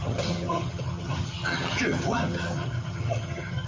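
Sparse vocal exclamations from a stage performer: a short "oh" near the start and a sharper falling vocal sound about two seconds in. A steady low electrical hum runs underneath.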